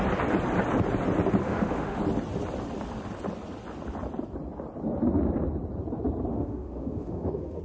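Thunder rumbling in a long roll during a storm, easing after about four seconds and swelling again about five seconds in.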